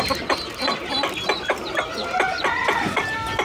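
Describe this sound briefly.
Chickens clucking while they peck azolla from a hand through wire mesh.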